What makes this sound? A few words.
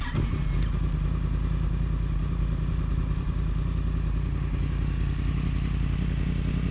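motorcycle engine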